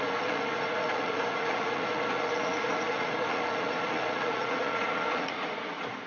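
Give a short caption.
Metal lathe starting up suddenly and running at speed with a steady mechanical whine of several fixed tones, while a hand tool is held against the spinning aluminium part.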